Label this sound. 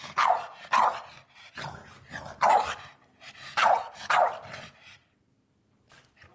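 dog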